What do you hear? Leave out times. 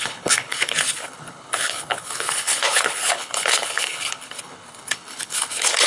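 Paper rustling and crackling in bursts as the pages of an instruction manual are leafed through and a folded printed sheet is unfolded and handled.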